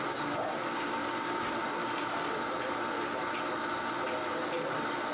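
Steady hiss of room and recording noise with a faint, steady high-pitched whine and a few faint ticks.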